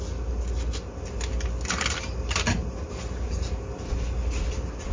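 A cardboard butter carton and its paper-wrapped sticks being opened and handled: light rustling and crinkling with scattered clicks and a sharp tap about two and a half seconds in, over a low steady hum.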